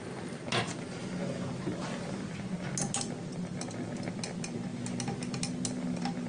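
Glass stirring rod clinking against the inside of a glass boiling tube as it stirs benzoic acid crystals into hot water to dissolve them: one clink about a second in, then quick, irregular clinks from about three seconds on.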